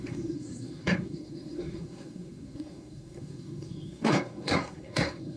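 Three sharp bangs in quick succession, something hard striking the derelict Bedford truck, after a single fainter knock about a second in.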